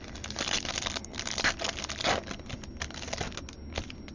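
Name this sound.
foil wrapper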